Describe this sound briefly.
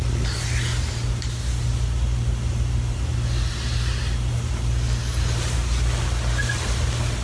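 A steady low rumble with a few faint, brief sounds on top.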